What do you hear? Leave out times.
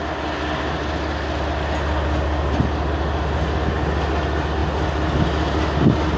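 Two GE ES44AC locomotives' V12 diesel engines running as the train rolls slowly closer, growing steadily louder.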